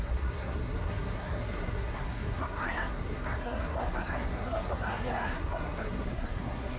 龜山區公西里, Taoyuan City - Outside the hospital
Outside the hospital
Sony PCM D50+ Soundman OKM II
Taoyuan City, Taiwan